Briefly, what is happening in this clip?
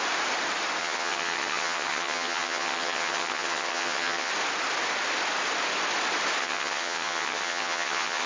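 River rapids: fast water rushing and churning over rocks, a steady loud rush.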